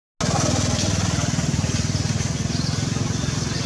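An engine running steadily, a low rumble of rapid even pulses, cutting in after a brief dropout in the sound at the very start.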